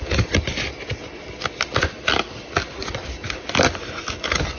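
Fingers picking at and tearing open a perforated cardboard door on a tea advent calendar: a run of scrapes and sharp paper snaps, the loudest about two seconds in and again near four seconds.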